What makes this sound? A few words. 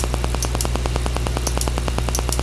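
computer mouse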